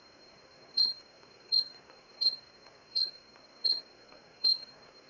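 Samsung NX30 mirrorless camera giving its autofocus-confirmation beep each time focus locks as it refocuses back and forth between near and mid-distance subjects. There are about seven short high beeps, evenly spaced at roughly one and a half a second, with faint ticks between them.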